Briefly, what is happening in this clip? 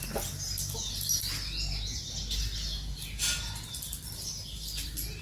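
Backyard chickens clucking now and then as they forage, with scattered short high chirps and a steady low rumble underneath.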